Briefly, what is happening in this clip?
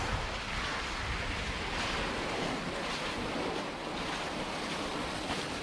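Steady rushing hiss of wind on the microphone, mixed with the grainy crunch of footsteps through crusted snow on lake ice.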